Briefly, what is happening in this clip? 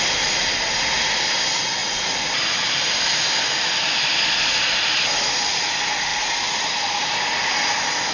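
Eurofighter Typhoon jet engines running at taxi power: a steady, loud jet rush with a high whine.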